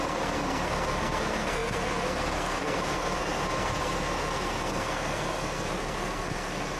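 A vehicle engine idling steadily, with a hiss of heavy rain.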